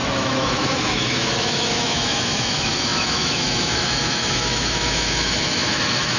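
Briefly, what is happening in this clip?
Quadcopter's electric motors and propellers buzzing in flight, with a many-toned whine that shifts in pitch as it holds position and corrects.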